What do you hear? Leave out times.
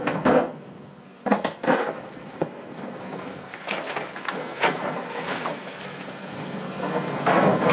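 Tracked excavator digging its bucket into a barge load of riprap stone: rocks clattering, scraping and grinding against each other and the steel barge in an irregular run of knocks, over a steady low engine hum.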